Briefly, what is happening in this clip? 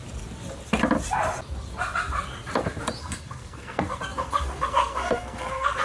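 Chickens clucking in a string of short calls, with sharp knocks of a knife on a cutting board at irregular intervals.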